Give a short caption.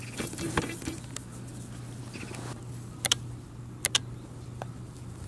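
Pomeranian puppy moving through dry grass.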